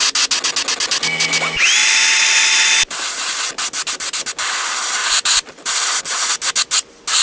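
Gravity-feed airbrush spraying paint, its hiss cut into many short, quick bursts as the trigger is feathered. About two seconds in there is one longer, steadier spray with a faint whistle, and near the end the spray runs steadily again.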